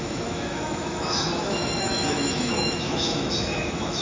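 An E531 series electric train standing at the platform: a steady hum from its equipment with thin high whines setting in about a second in, amid station noise.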